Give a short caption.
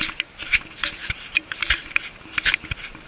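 Close rustling, scraping and many small knocks from a GoPro Session camera worn by a walking cat: the mount jostles with each step, and grass and leaves brush against the camera.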